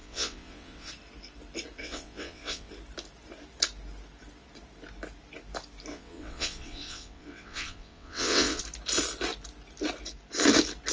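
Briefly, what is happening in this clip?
Close-miked chewing and biting of fried dough stick (youtiao), wet mouth clicks with crisp crunches.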